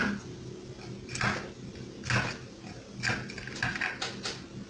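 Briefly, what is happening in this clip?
A hand-operated three-blade plastic olive slitter being worked: the plunger is pressed down again and again, forcing olives through the razor blades.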